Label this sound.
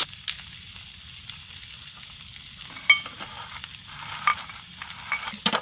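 frying meat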